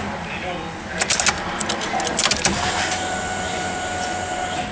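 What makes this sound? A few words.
car ignition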